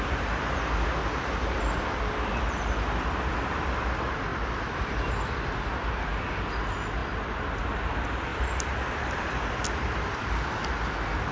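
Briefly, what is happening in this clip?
Steady low rumble and hiss of distant city traffic.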